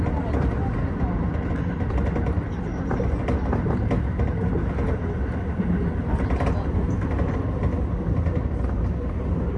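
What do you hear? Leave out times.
Keio 8000 series electric train running at speed, with steady rolling and running noise heard inside the front car. Faint clicks of the wheels over the track come through now and then.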